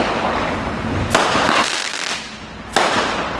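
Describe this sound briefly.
DM246 Snafu consumer firework going off.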